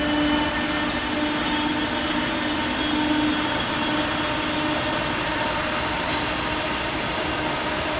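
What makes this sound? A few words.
machinery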